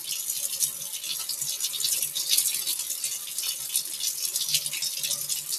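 Kitchen faucet running steadily into a sink, with soapy hands rubbing together as they lather.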